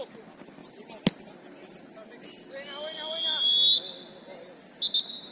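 Referee's whistle: one long blast rising slightly in pitch, then two short blasts near the end, stopping play. Before it, a single sharp thump of the ball being kicked and players shouting.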